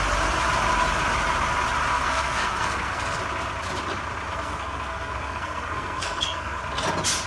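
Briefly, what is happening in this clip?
Diesel engine of a Hyundai dump truck running steadily close by as the truck moves slowly on a dirt track.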